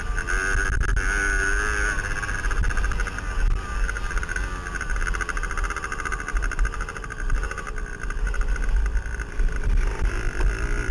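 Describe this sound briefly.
Suzuki DS80's small two-stroke single-cylinder engine running under way, its pitch rising and falling with the throttle. Wind rush and frequent low thumps from the bumpy track are heard on the helmet-mounted microphone.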